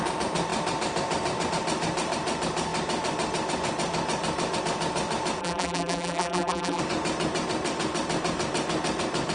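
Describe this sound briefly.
CNY E960 computerized embroidery machine running steadily as it stitches a design in its hoop: a fast, even needle rhythm over a steady motor whine.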